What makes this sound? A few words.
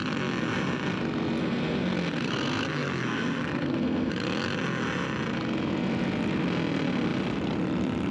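motorcycles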